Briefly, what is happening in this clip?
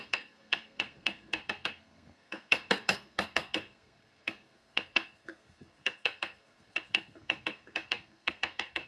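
A chisel being driven into a wooden log by quick, sharp blows in bunches of several strikes with short pauses, chopping out the waste between saw kerfs.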